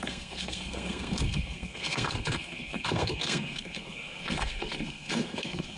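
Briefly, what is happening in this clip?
Scattered light clicks and rustles of a wiring cable being fed by hand up behind plastic dashboard trim, the cable and trim knocking now and then.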